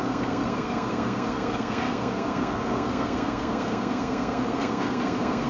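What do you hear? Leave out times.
Steady machine hum made of several fixed tones, unchanging throughout, with a few faint light clicks.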